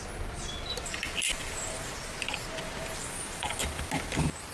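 Small screws being turned by hand with a screwdriver into the wooden case of an antique telephone, with light clicks and taps of metal on wood and brass. The clicks come a few at a time, scattered and irregular.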